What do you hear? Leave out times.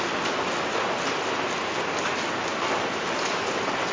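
A steady, even hiss with faint scattered ticks, unchanging throughout.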